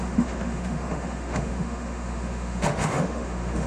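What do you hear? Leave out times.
Caterpillar 416E backhoe loader's diesel engine running steadily under load as the backhoe bucket digs through rocky soil and woody debris, with frequent knocks and clanks of bucket and stones.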